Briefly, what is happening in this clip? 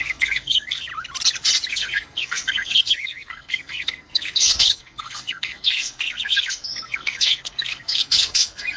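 Budgerigars chattering and warbling: a dense, continuous stream of rapid chirps and squawks with no pause.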